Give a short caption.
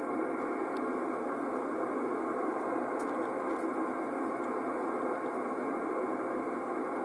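Steady band-noise hiss from a Yaesu FT-450D HF transceiver's speaker in USB mode while the VFO is tuned up through the 11 m band.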